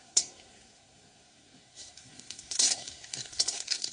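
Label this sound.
frying oil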